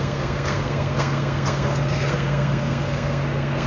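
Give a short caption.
Battered chicken pieces deep-frying in hot oil, sizzling with scattered crackles, over a steady low hum.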